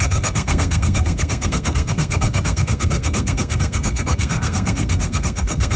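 Colored pencil scribbling quickly back and forth on paper, about ten strokes a second, faint and very even, as colors are blended in a test swatch.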